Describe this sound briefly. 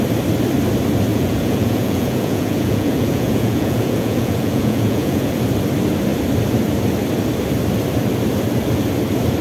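Small waterfall rushing steadily into a river pool, an even, unbroken roar of water.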